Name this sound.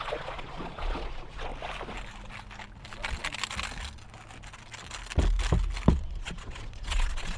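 fish splashing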